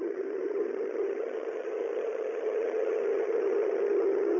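A steady rushing noise swell, centred low, that grows steadily louder and sinks slightly in pitch, an edited-in transition effect under a timelapse; a few quick, faint clicks come in right at the end.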